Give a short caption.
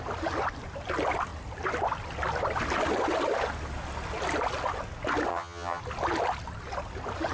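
Water splashing and sloshing in short, irregular bursts throughout.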